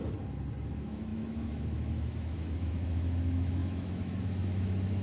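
Mercedes-Benz OC500RF coach's diesel engine pulling hard under acceleration. It comes in suddenly after a brief dip, holds a loud, steady note and eases slightly near the end.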